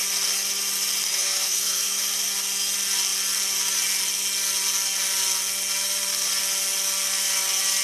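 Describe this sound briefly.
Small electric drill running steadily as its 3 mm bit bores into an 8 mm ruby ball.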